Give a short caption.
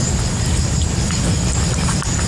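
A young long-tailed macaque eating fruit close up: scattered, irregular clicks and smacks of its chewing mouth.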